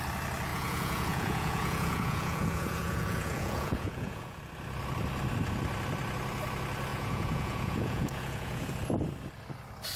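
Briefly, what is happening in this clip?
Truck engine running steadily as the vehicle is driven a short way, with wind and road noise over the sound.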